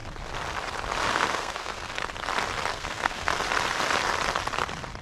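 Heavy rain drumming on a nylon tent fly, heard from inside the tent as a dense patter of drops. It swells twice and dies away near the end.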